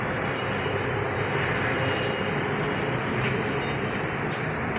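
Steady whir of an electric wall fan, with a few faint clicks of snooker balls.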